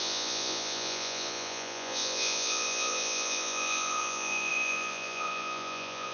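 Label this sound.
band sawmill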